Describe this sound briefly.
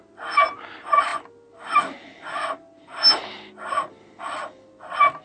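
Moonlite LiteCrawler focuser being screwed by hand onto the threaded rear of a Celestron EdgeHD 11 telescope.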